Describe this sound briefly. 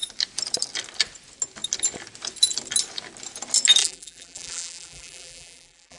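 A knife stabbing repeatedly into potatoes: irregular sharp clicks and scrapes.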